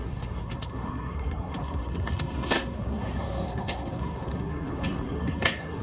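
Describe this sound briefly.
Metal camping cookware clinking and knocking as the pot, pan and stove are handled and set up.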